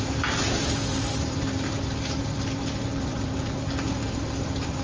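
Sirloin steak sizzling in a hot pan on a gas burner, under a steady hum from the kitchen's extraction hood. A single click about half a second in.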